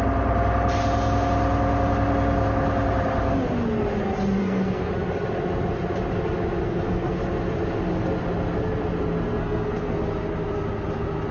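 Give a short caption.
MCW Metrobus double-decker's diesel engine and drivetrain heard from inside the passenger saloon while under way.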